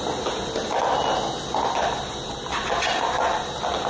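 Plastic toy cookware knocking and clattering: a small plastic spoon striking and stirring in a plastic toy pot on a toy stove, a handful of light, irregular knocks.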